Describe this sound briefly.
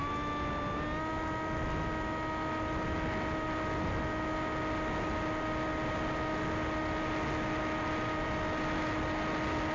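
An RC glider's electric motor and propeller whine, heard through the onboard camera over loud rushing wind.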